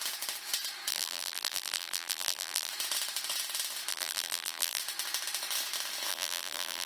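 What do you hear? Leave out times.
Electric arc welding on steel box section.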